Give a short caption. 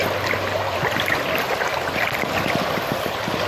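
Shallow creek water running over gravel, a steady soft rush. A few short sharp clicks stand out.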